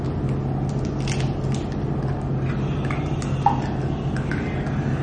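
Light clatter of kitchen bowls and utensils being handled: scattered soft taps and one clearer clink nearly three and a half seconds in, over a steady low hum.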